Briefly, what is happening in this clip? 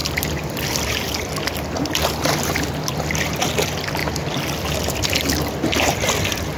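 Water splashing and dripping from paddle strokes and lapping against the inflatable kayak's rubber hull as it moves across the lake, in many small irregular splashes over a steady low hum.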